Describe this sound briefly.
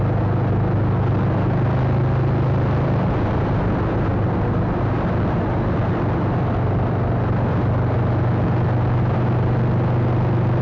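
Loud, steady drone of a vehicle cruising at highway speed: a constant low engine hum under road and wind noise.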